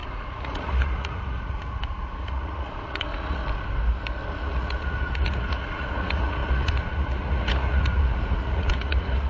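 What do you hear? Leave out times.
Maxi-scooter engine idling.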